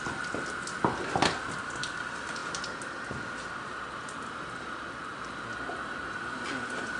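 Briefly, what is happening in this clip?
Water running steadily from a hose, a continuous hiss with splashing and scattered clicks and knocks.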